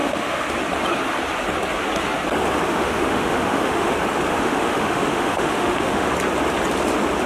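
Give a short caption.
A shallow rocky stream running and babbling steadily, with a few light knocks along the way.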